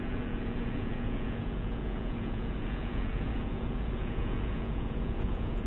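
Diesel engine of a grain semi truck running steadily, a constant hum over low rumble.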